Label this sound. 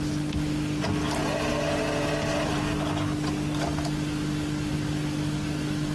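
VCR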